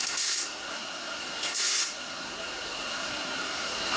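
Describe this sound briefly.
Repeated short, harsh metal-working strokes on steel bumper brackets.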